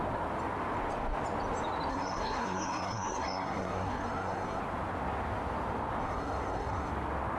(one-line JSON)
{"title": "Rye VIC, Australia - Spring Day", "date": "2014-10-03 13:00:00", "description": "Birds singing and cars passing in a secluded area behind some trees, near the beach.\nZoom H4n", "latitude": "-38.37", "longitude": "144.79", "altitude": "9", "timezone": "Australia/Melbourne"}